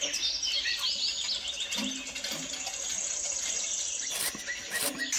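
Small birds chirping in quick series. A few sharp clicks come near the end.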